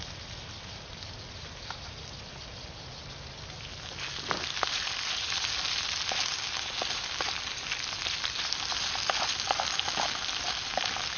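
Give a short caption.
Sliced vegetables frying in a steel pan over a small wood-burning camp stove.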